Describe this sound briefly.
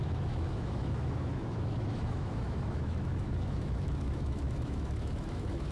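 T-34 tank driving, its heavy diesel engine running loud and steady with a deep low drone.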